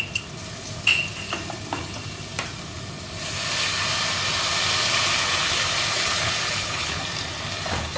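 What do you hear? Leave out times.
Tomatoes and ginger sautéing in oil in a pot, sizzling steadily, with scattered sharp clicks and knocks as a plastic water bottle is handled.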